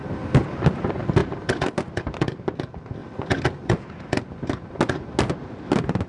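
Fireworks display: an irregular, rapid run of sharp bangs from aerial shells, several a second and varying in loudness, with a continuous haze of noise between them.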